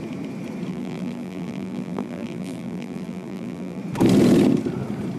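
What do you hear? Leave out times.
Fokker 100 cockpit noise on the landing rollout: a steady rumble of wheels on the runway and the Rolls-Royce Tay engines, with a faint steady high tone.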